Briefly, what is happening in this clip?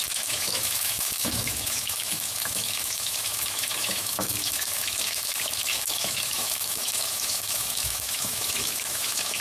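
Batter-coated chicken pieces deep-frying in hot oil in a kadhai: a steady crackling sizzle. A few sharp clicks of a metal spoon against the pan come through as the pieces are turned over.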